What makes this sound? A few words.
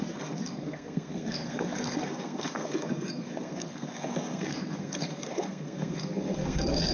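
fishing reel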